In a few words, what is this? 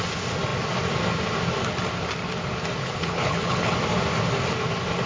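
frying pan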